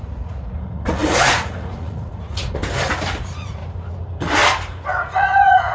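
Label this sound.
kitten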